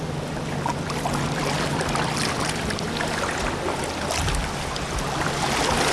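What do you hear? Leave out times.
Kayak paddle strokes: the blades dipping and splashing, with water running and dripping off them, over a steady low hum.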